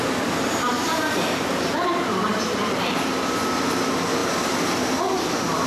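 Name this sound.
train coupling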